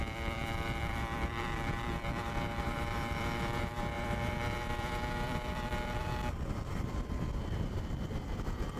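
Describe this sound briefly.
Yamaha RX-King 135's two-stroke single-cylinder engine running under way at cruising speed, its pitch easing slowly downward.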